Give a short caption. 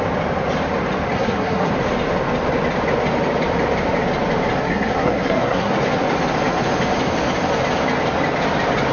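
Two Class 47 diesel locomotives, with their Sulzer twelve-cylinder engines, pulling away under power with a rake of coaches, with wheels rumbling over the rails.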